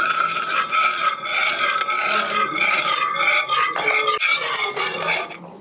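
Wire balloon whisk beating an egg mixture in a ceramic-lined saucepan, its wires scraping and clattering against the pot in quick, repeated strokes. The pot rings faintly under the strokes, and the whisking eases off near the end.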